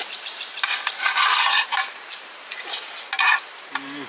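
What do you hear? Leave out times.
Utensils clinking and scraping against dishes: a few sharp clicks.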